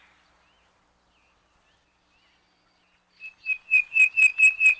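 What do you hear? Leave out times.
A small bird chirping in three bouts of quick, sharp high notes.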